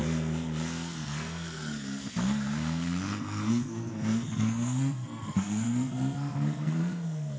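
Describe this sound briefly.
A modified off-road 4x4's engine being revved hard over and over, its pitch rising and falling.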